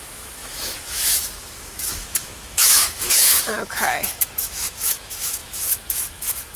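Shovel scooping and dumping wet stone dust (stone dust mixed with water): short gritty scrapes and swishes, coming thick and fast in the second half.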